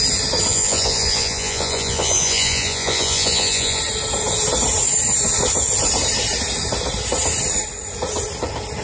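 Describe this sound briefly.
Container freight train's flatcars rolling past at close range, wheels clattering over the rails, with a steady thin high-pitched squeal and hiss above the rumble.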